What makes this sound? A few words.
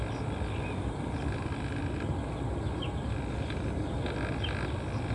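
animal chorus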